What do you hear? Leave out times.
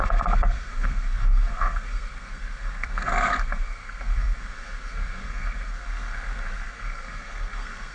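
Water rushing along the hull of a J/24 sailboat under sail, with wind buffeting the microphone in an irregular low rumble.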